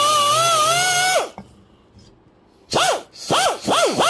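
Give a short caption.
Hand-held rotary tool spinning a wire brush against the corroded aluminium crankcase of a Homelite chainsaw, a high, steady whine.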